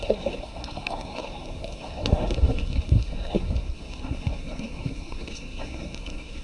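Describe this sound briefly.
Muffled underwater water noise.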